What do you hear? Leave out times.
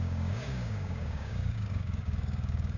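Polaris Sportsman 800 ATV's twin-cylinder engine running through a stock muffler extended with a Benz ATV Silencer, giving a subdued exhaust note.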